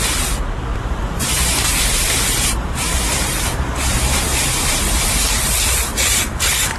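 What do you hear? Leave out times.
Aerosol spray paint can hissing in long bursts broken by short pauses, as paint is sprayed onto a brick wall.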